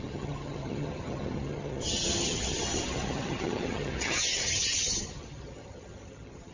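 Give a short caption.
Punched sheet-metal sample plates being handled on a workbench.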